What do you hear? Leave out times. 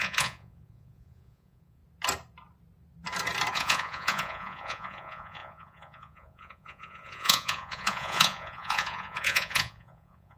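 Plastic balls rolling one after another through a plastic brick marble run's tubes and spiral funnels.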